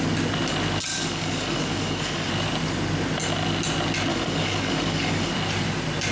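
Small screwdriver and tiny screws clicking and scraping against a model ship's hull part as screws are driven in, with one sharper click about half a second in and a few lighter ticks later, over a steady low room hum.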